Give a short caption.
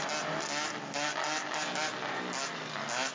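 Car engines revving loudly with the pitch swinging up and down.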